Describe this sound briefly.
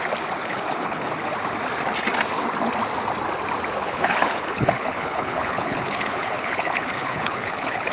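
Water running steadily through a metal gold-prospecting sluice box set in a shallow stream.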